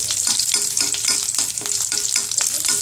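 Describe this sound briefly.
Garlic cloves and curry leaves sizzling in hot oil with popped mustard seeds, a tempering (tadka) being cooked until the garlic wilts, while a spatula stirs them in the pan.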